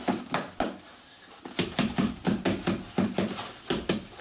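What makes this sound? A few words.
tamping tool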